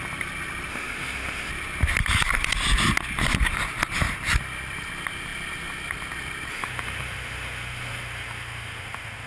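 Honda scooter riding along a street, with steady engine, road and wind noise on the handlebar-mounted camera's microphone. About two seconds in comes a two-second burst of loud knocks and rattles.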